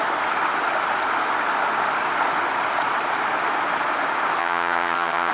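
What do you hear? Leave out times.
Creek water running steadily over a small low weir, a constant rushing with no breaks.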